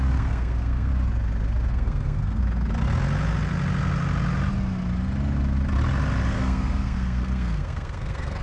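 Off-road jeep engine working under load as the jeep crawls over a dirt mound. The revs rise and fall in a few slow swells, climbing and dropping back near the middle and again towards the end.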